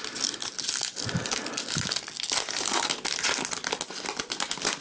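Foil wrapper of a 2012 Topps Archives baseball card pack being torn open and crinkled by hand, a dense irregular crackling.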